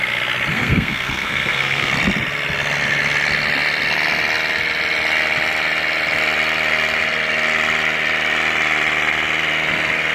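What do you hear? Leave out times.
Diesel engines of rice-field machinery (combine harvester and tractor) running steadily under load while towing through mud, the engine note shifting slightly in pitch.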